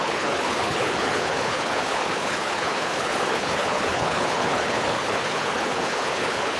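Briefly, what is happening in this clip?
A babbling spring snowmelt stream: a steady, even rush of flowing water with no breaks.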